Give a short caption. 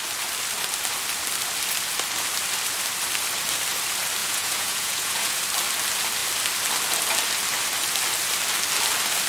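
Steady rain falling.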